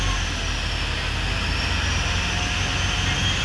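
Passenger boat under way: a steady low engine drone with water rushing and splashing along the hull.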